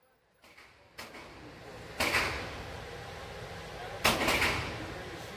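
Gunshots in an indoor shooting range: two faint reports, then two loud shots about two seconds apart, each ringing out in the range's echo.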